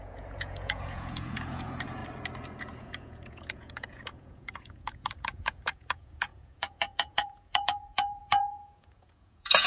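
Teaspoon stirring coffee in an enamel mug: a soft swishing at first, then the spoon clinking against the mug's sides about three times a second, the last few taps ringing briefly. A short, louder rustle or knock near the end.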